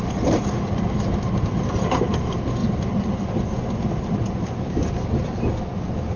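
Cabin noise of a JR East E657 series limited express train running at speed: a steady low rumble from wheels and running gear, with a few sharp clicks about half a second in, again a second and a half later, and near the end.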